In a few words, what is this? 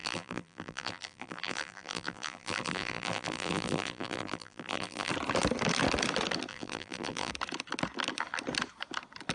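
plastic packaging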